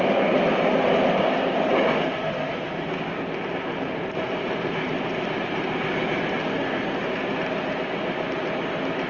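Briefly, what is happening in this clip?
Tokyo Metro Namboku Line subway train running through a tunnel, heard from inside the car.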